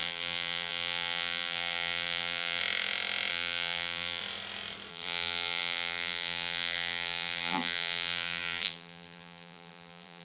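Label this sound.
massager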